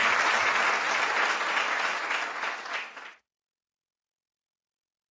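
Audience applause that thins out and cuts off suddenly about three and a half seconds in, leaving dead silence.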